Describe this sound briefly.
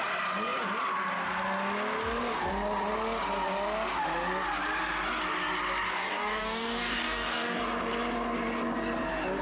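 BMW drift cars sliding through corners, engines held at high revs that rise and fall with the throttle, over tyre squeal and skidding.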